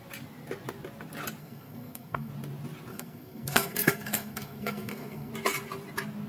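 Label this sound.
plastic toy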